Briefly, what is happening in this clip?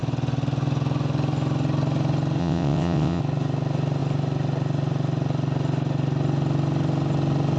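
Motorcycle engine running steadily while riding.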